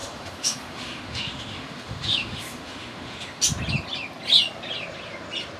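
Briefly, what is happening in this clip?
Budgerigar chirping.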